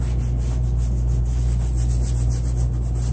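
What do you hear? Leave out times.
Steady, scratchy strokes of a drawing or painting tool rubbing across the artwork's surface.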